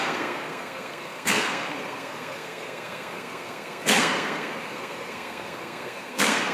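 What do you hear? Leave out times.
Compressed air hissing out of a pneumatic transfer press in sudden bursts.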